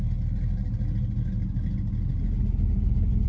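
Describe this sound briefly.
1969 Ford Mustang Mach 1's V8 idling steadily with a low, even rumble.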